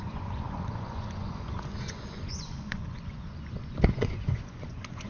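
Low wind rumble on the microphone, with small clicks from handling a fish as it is unhooked and let go into the river, and a brief louder thump about three and a half seconds in.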